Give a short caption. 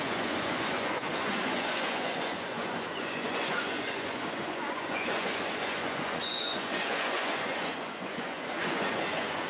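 Intermodal freight cars rolling steadily past close by, their wheels clacking over the rail joints, with a brief high wheel squeal now and then.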